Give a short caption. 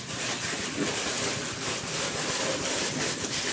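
Packing material rustling and crinkling as it is handled and pulled apart.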